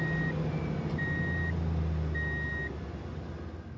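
Truck engine running low and steady while a reversing alarm beeps three times, each beep about half a second long.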